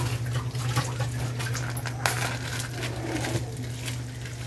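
A pan of crab, squash and long beans cooking on a gas stove: a faint sizzle over a steady low hum, with two light clicks. Near the end comes some rustling as coconut cream is squeezed from a cloth bag into the pan.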